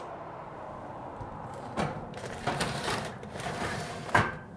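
A metal baking tray of pasties being put into an oven: a click about two seconds in, a short rattle of clicks as the tray goes in, and a sharp clunk near the end as the oven door shuts.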